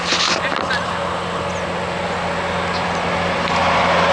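A few sharp knocks in the first second as the camera is set down on a car's hood, then a steady outdoor hiss that slowly grows louder.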